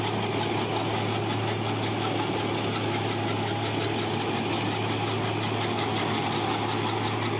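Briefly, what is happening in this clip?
Turbocharged Mahindra Arjun Novo 605 tractor diesel engine running steadily under load, powering a straw reaper through its PTO. Mixed in is the reaper's own steady rushing clatter as it cuts stubble and blows chopped straw.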